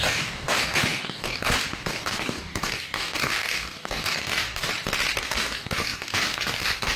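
A long chain of firecrackers laid out on the road going off, a rapid, irregular string of sharp bangs with no let-up.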